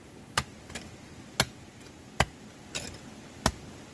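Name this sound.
knocking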